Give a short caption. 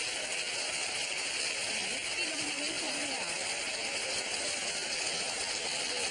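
Steady, even hiss that does not change, with faint voices underneath.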